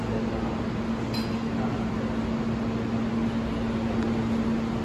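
Subway train standing at the platform, its electrical and air-conditioning equipment giving a steady hum with a constant low tone, and a short high clink about a second in.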